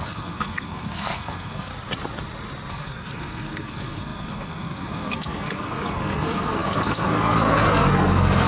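Steady high-pitched drone of insects, with a few sharp clicks and a low rumble that swells and eases near the end.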